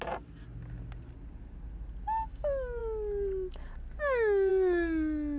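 Small dog crying: two long whining calls that slide down in pitch, about two and a half seconds in and again, louder and longer, about four seconds in.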